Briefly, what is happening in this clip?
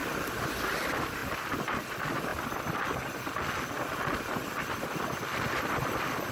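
Wind rushing over the microphone of a moving motorcycle, coming in uneven gusts, with the general noise of riding at speed underneath.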